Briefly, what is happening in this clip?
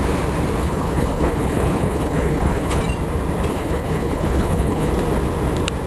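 Diesel locomotives idling with a steady low rumble, with a handful of short, sharp metallic clanks from the coupling between the units, where a man is working by hand.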